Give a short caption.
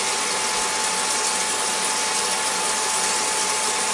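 An egg frying in butter and a spoonful of water in a covered square pan on an induction cooktop: a steady sizzle and bubbling under the glass lid, with a thin steady tone running beneath it.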